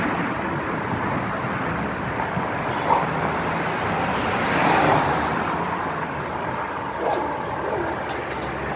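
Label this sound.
dog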